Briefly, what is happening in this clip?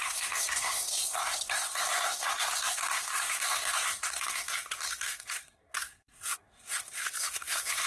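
Dozens of black marbles rolling and clattering down a wooden marble run, knocking against each other and the wooden walls in a dense, continuous rattle.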